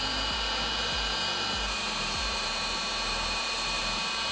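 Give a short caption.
Electric heat gun running steadily, blowing hot air into the air compressor's cylinder head to dry it: a steady rush of air with a fan-motor whine and hum.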